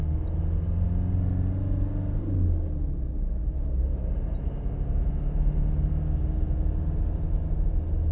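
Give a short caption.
Land Rover Defender 90's performance-tuned 2.5-litre turbo diesel with a three-inch straight-through stainless exhaust, pulling away and accelerating through the gears.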